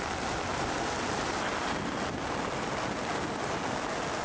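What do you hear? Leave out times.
Steady rain falling on a sailboat and dripping from the edge of its canopy.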